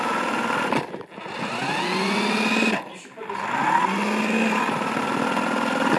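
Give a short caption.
Small electric motor and gears of a toy RC car whining in repeated surges as it speeds up and slows down.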